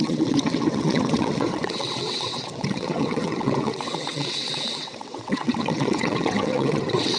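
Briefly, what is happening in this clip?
Water rushing and bubbling, swelling and easing.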